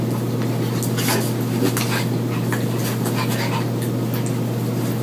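Small dogs play-wrestling on carpet: short scuffling and scratching sounds with some panting, over a steady low hum.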